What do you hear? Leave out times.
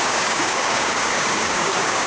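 Steady rushing of flowing water, such as a creek.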